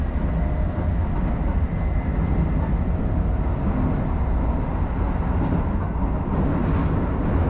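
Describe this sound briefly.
Keisei Line commuter train running, heard from on board: a steady rumble of wheels on rails.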